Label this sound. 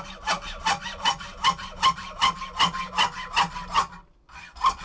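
hacksaw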